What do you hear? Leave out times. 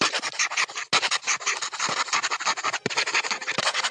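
Pencil scratching across paper in quick, irregular sketching strokes.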